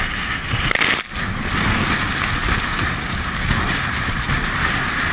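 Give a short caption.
Storm wind buffeting the microphone over heavy surf breaking on rocks, a steady rushing roar.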